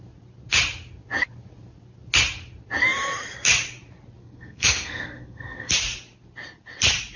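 A person's fingers snapping, about eight sharp snaps spaced irregularly about a second apart, in a small room. A few faint short squeaks fall between the snaps.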